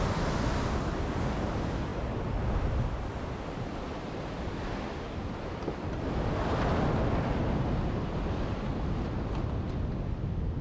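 Ocean surf washing onto the shore, surging at the start and again about seven or seven seconds in, with wind buffeting the microphone throughout. A few faint clicks near the end.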